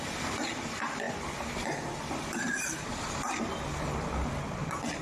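A metal spoon scraping and knocking against a steel kadhai as chopped carrots and peas are stirred while frying in oil: irregular strokes, roughly two a second.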